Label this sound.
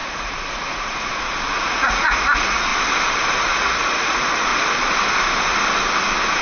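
rushing water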